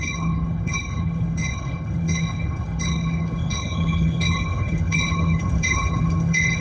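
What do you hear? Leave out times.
Train approaching.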